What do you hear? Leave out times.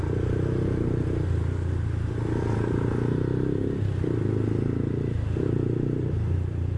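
Yamaha R15's 155 cc single-cylinder engine running at low speed as the bike creeps through stop-and-go traffic: a steady low rumble with no revving.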